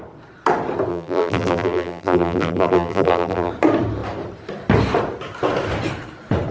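Footsteps climbing a flight of stairs, a steady, even thud about every 0.8 seconds, nine or so steps in all.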